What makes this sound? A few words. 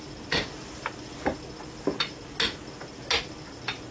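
rolling pin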